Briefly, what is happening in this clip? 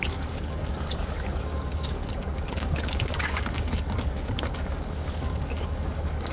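Small clicks and rustles of fishing line and tackle being handled in a boat, over a steady low hum and a light trickling of water.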